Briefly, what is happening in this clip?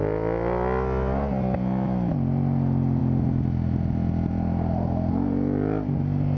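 Yamaha MT-07's parallel-twin engine under way, heard from the rider's seat, its revs falling and rising repeatedly as the bike slows for bends and accelerates out.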